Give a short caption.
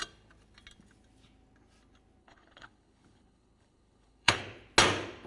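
Hammer blows on a long steel driving tube, seating a spacer on the driveshaft against the newly installed carrier bearing.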